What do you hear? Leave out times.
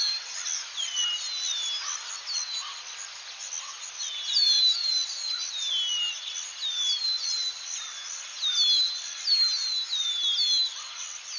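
Outdoor ambience: a steady high insect trill, with many short, falling bird chirps repeating over it.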